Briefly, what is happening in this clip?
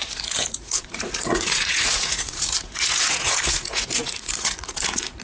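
A sheet of baking paper being folded and creased by hand on a wooden table: irregular crinkling and rustling of the paper as the folds are pressed and smoothed down.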